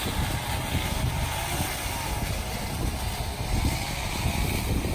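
Strong sandstorm wind buffeting the microphone: a constant rumble with uneven gusts.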